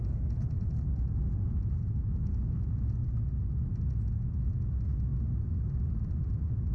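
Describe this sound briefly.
Airbus A350-1000's Rolls-Royce Trent XWB engines at take-off thrust, heard from inside the cabin: a loud, steady low rumble through the take-off roll and on to lift-off.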